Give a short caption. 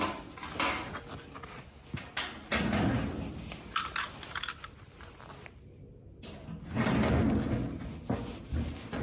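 Pop-riveting galvanized sheet steel with a Stanley MR 99 hand riveter: irregular clicks and sharp snaps as the handles are squeezed and the rivet mandrels break.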